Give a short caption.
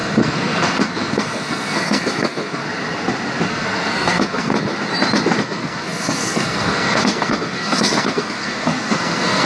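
NJ Transit Multilevel double-deck coaches rolling past, the wheels clacking sharply and irregularly over the rail joints.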